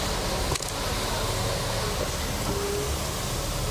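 Steady low noise of a car heard from inside its cabin, with one sharp click about three quarters of a second in.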